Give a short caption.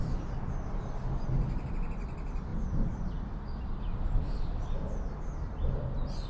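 Songbirds chirping over a steady low rumble of city traffic.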